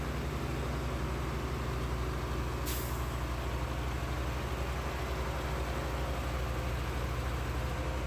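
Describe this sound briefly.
A heavy truck engine idling steadily as a low, even hum.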